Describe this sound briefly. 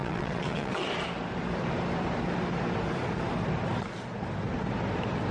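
Steady hum of running machinery.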